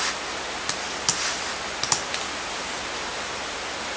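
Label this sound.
computer mouse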